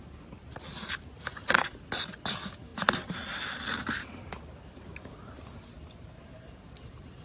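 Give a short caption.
Plastic ice cream cup and its foil lid being handled.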